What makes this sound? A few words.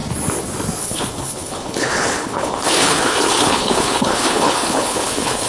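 pouring water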